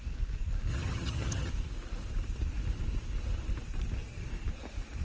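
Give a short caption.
Wind buffeting the action camera's microphone as a mountain bike rolls fast down a dirt trail, a loud low rumble with scattered clicks and rattles from the bike over rough ground.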